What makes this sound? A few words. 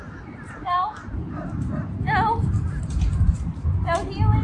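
crow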